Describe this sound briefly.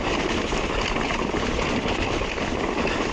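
Electric mountain bike riding fast over a rough, rocky trail: a steady rumble of tyres on stone, thick with small knocks and rattles from the bike.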